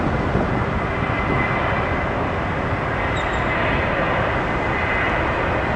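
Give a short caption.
Southwest Airlines Boeing 737's CFM56 turbofan engines at takeoff thrust during the takeoff roll.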